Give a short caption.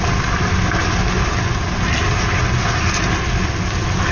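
Sugar syrup boiling hard in a stainless steel pan on a gas stove: a steady low rumble with faint scattered bubbling pops.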